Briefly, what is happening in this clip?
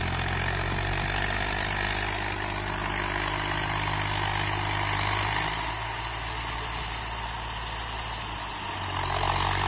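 1962 Massey Ferguson 35 tractor engine running under load while pulling a disc harrow, its pitch wavering up and down.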